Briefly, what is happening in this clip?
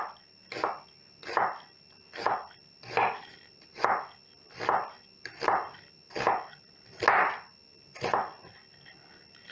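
Samura chef's knife slicing a quartered onion on a wooden cutting board.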